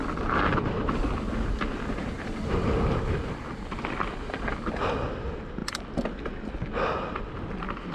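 Mountain bike rolling over a dirt trail: steady rumble and crunch of the tyres with rattling from the bike. A few sharp clicks come about five and a half to six seconds in and again near the end.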